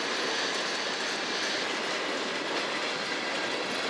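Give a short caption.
Freight train of covered hopper cars rolling past at steady speed, with a continuous noise of steel wheels on the rails.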